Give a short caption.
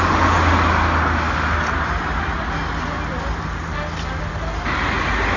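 City street traffic: a steady rush of cars passing on the road.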